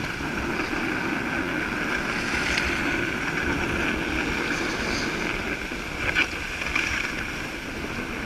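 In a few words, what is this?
snow sliding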